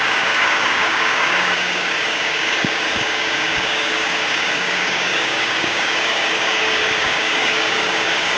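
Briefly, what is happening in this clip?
Amagi Railway diesel railcar running, heard from on board: a steady engine and running noise with faint engine tones that shift a couple of times, and a few short knocks from the wheels along the track.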